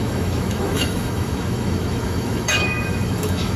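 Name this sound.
metal strainer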